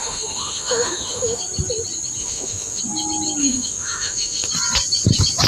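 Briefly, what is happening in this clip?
A steady, high-pitched chorus of crickets or similar insects.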